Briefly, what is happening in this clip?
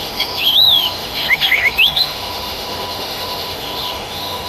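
Crested lark singing.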